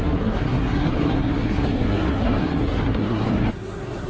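Honda Big Red 300 quad's single-cylinder four-stroke engine running steadily under way on a road test drive, heard close from on board; the freshly rebuilt engine is running smoothly. About three and a half seconds in the sound cuts abruptly to the quad heard further off and quieter.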